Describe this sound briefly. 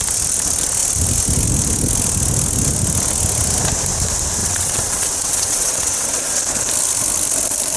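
Bicycle tyres rolling over a gravel road with a steady hiss, while gusty wind buffets the microphone as a low rumble.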